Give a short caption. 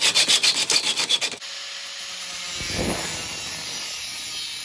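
Handheld angle grinder with a cutoff disc cutting a metal sliding-door track to length.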